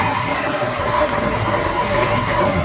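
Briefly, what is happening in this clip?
Jet engines of a Wizz Air Airbus A320-family airliner rolling out on the runway after landing.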